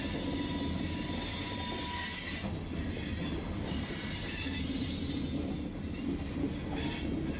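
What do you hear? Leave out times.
Covered hopper cars of a freight train rolling past close by: a steady rumble of steel wheels on the rails, with high-pitched wheel squeal that fades and returns.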